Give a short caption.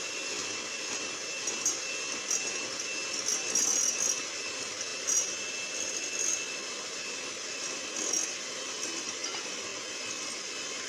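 Electric hand mixer running steadily, its twin beaters whipping egg whites as icing sugar is added gradually for a meringue-style glaze.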